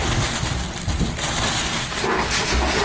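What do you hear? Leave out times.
Hands opening a cardboard shipping box: scattered knocks and scrapes of cardboard.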